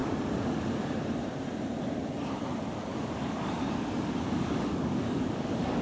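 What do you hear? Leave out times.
Heavy storm surf breaking and rushing up the beach in a loud, steady roar, with wind buffeting the microphone.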